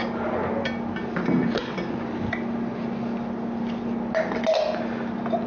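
Light clicks and knocks, scattered and irregular, of an SMC air filter-regulator and its bowl being handled and taken apart on a tabletop.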